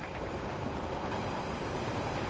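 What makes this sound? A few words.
freight train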